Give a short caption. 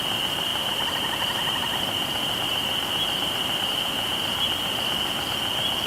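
Steady high-pitched insect chorus.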